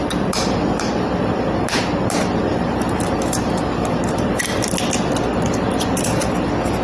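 An eggshell being tapped with a metal spoon and cracked open by hand: a handful of sharp separate taps at first, then a quicker run of small cracks and clicks as the shell is broken off.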